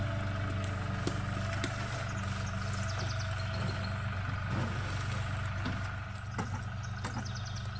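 An engine idling steadily, a low even drone, with a few faint taps.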